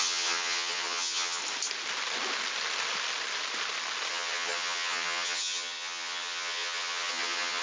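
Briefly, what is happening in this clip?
Steady rain falling, an even hiss, with a few sharp clicks and knocks here and there.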